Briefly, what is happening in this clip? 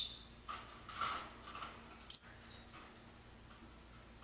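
Rosy-faced lovebird giving two loud, shrill calls.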